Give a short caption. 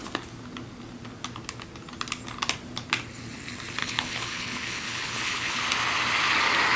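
Flameless ration heater's magnesium-based element reacting with the added water.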